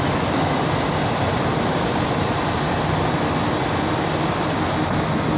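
Steady background din of an airport, an even rushing noise with no distinct events, and a single short click near the end.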